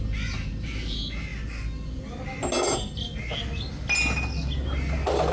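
Metal parts being knocked together in a garage: three sharp metallic clanks with a high ring, the last one longer, over a steady low hum. Birds chirp in the first couple of seconds.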